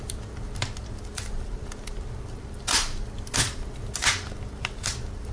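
Wood logs burning in a fireplace, crackling with scattered sharp pops; a few small ones early, then four loud pops in the second half.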